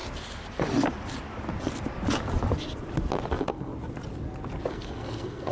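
Scattered short rustles and knocks of close handling, with a few brief, faint murmured sounds from a voice.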